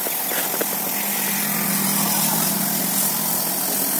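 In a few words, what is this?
motor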